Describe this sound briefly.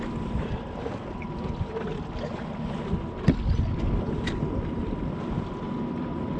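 Wind buffeting the microphone on an open boat, with a thin steady whine and a few sharp clicks.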